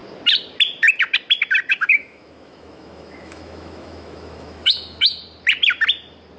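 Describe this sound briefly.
Caged merbah lekir bulbul (Thai dok taeng) singing as a lure bird.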